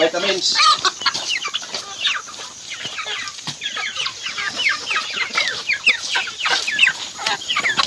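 A flock of chickens clucking and chirping, many short, quick calls overlapping, as they crowd eagerly around a feed bucket at feeding time.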